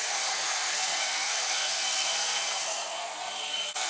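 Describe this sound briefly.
Plavogue one-step hair dryer brush running continuously as it blows hot air through the hair, a steady blowing noise with a thin high whine; the level dips briefly a few times.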